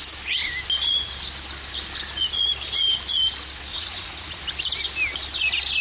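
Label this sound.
birds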